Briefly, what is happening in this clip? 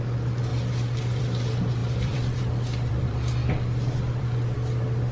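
A steady low hum, like a motor or fan running, with a few faint clicks and taps.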